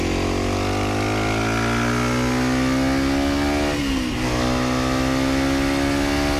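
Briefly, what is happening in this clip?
On-board sound of a Honda CRF250M supermoto's single-cylinder engine with wind rushing over the microphone.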